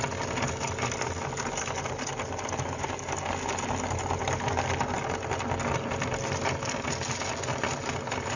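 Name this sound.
meat grinder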